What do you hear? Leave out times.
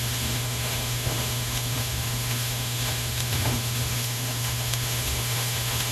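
Diced mushrooms, red bell peppers and onions sizzling in butter and olive oil in a nonstick frying pan, stirred with a silicone spatula.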